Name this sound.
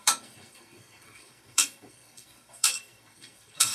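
spatula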